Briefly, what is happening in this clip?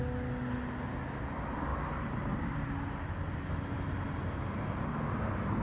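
Steady outdoor rumble and wind noise on a microphone mounted on a radio controller, with a few brief faint hums that shift in pitch.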